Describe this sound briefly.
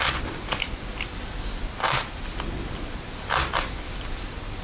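Felting needle stabbing wool into a foam pad: sharp clicking jabs in short bursts with pauses between them.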